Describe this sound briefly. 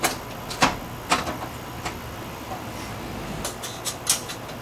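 Electric radiator cooling fan assembly knocking and clicking against the radiator and engine bay as it is worked into place, with about a dozen scattered sharp knocks.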